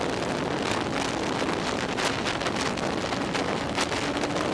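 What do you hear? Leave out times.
Yamaha R1 inline-four motorcycle engine of a Locost racing car running hard at racing speed, heard onboard under heavy wind noise on the microphone; its pitch climbs in several pulls through the gears.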